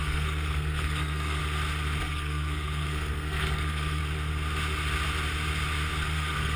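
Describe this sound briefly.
Honda CBR1100XX Blackbird's inline-four engine pulling as the motorcycle accelerates, its pitch slowly rising.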